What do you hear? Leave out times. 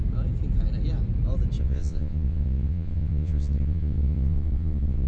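Steady low road and tyre rumble inside the cabin of a Tesla Cybertruck cruising at highway speed, with no engine note from the electric drive.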